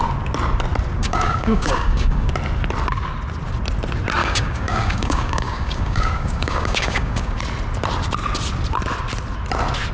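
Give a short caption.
Pickleball rally: sharp pops of paddles striking a plastic pickleball, at irregular intervals throughout.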